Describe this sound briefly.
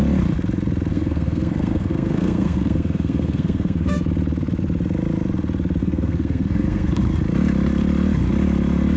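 Dirt bike engine running under load, its pitch rising and falling again and again as the throttle is opened and eased off.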